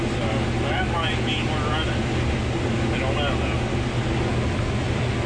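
Combine harvester running while shelling corn, heard from inside the cab as a steady low drone of engine and machinery.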